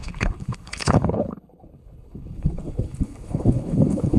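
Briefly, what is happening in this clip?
Water splashing over a camera as it goes under the sea surface.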